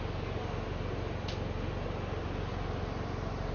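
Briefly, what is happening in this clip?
Steady low hum of a diesel engine running at idle.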